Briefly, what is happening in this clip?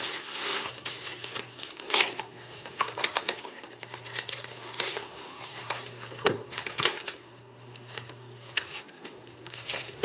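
Hands handling and unfolding a cardboard packaging insert: irregular rustling, scraping and tapping of cardboard, with a few sharper clicks.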